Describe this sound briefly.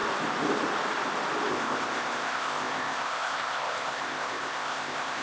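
Thunderstorm.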